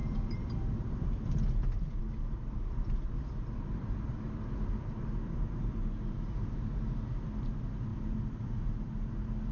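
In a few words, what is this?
car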